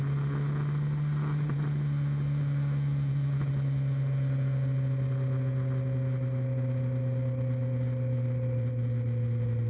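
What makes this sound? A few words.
motorcycle engine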